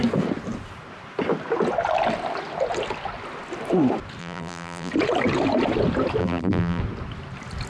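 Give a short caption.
Canoe paddle strokes in calm lake water.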